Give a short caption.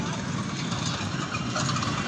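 Kiddie toy-train ride running around its circular track: a steady engine or motor noise with the rumble of the moving cars.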